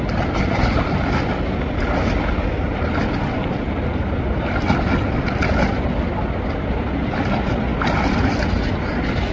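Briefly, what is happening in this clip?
Water splashing from a swimmer doing breaststroke in a pool, under a steady rushing noise with low rumble on the microphone.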